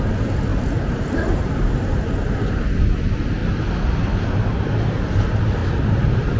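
Outdoor street ambience: a steady low rumble with no single distinct event, such as distant traffic or wind on the microphone would give.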